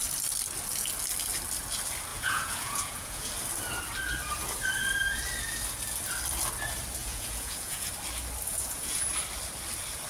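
Water spraying from a garden hose onto plants and leaf litter, a steady hiss, with a few short high chirps in the first half.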